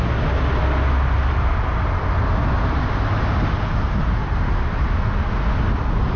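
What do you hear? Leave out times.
Steady road and traffic noise from driving on city streets, a low rumble with other vehicles swelling past now and then.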